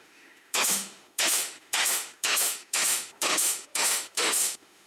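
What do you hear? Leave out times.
Pneumatic nail gun firing nails into wooden boards: a quick run of about nine shots, each a sharp crack with a short rush of air.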